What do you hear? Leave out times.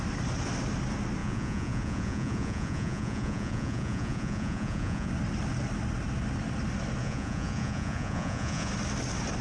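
Small waves lapping on a beach and wind on the microphone, over a constant low hum.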